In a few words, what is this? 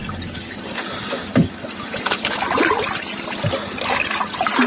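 dripping water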